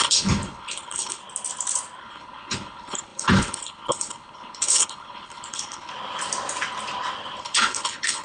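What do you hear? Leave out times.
Kittens' claws clicking and scrabbling on wire-mesh panels as they climb, with the panels rattling and a few thuds from landings and jumps.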